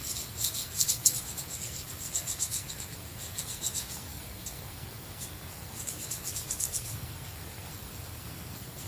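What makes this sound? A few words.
cardboard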